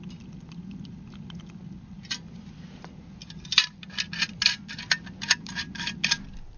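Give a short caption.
Liquid poured in a steady stream from a stainless steel bottle into a plastic mug.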